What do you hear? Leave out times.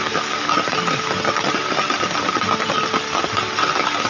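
Dry coconut husks and hollow shell halves being picked up and dropped onto a pile, making irregular knocks and clatters. Behind them a steady high drone and a low hum that comes and goes.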